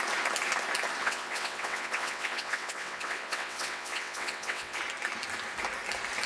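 Audience applauding: many people clapping steadily, easing off a little near the end.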